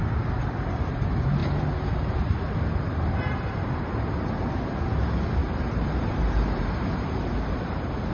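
Steady city street traffic noise, a low, even rumble of vehicles.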